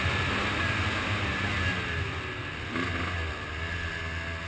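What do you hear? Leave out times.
Small off-road vehicle engine running and revving up and down again and again.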